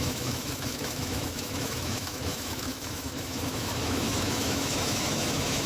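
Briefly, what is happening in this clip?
PCB crushing and sorting line running.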